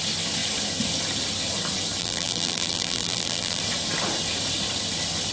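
Kitchen tap running steadily into the sink while hands are rinsed.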